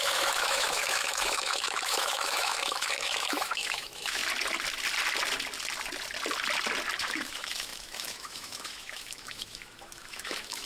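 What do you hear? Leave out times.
A few sharp knocks early on as a large knife cuts into a big hanging fish.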